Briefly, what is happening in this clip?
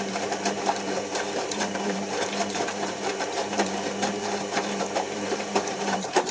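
Hoover Optima OPH714D washing machine's drum motor turning the load of towels with a steady hum as the final spin begins.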